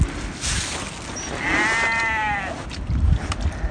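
A single drawn-out farm-animal call about two seconds in, rising and then falling in pitch. Wind rumble and rustling on the microphone run under it.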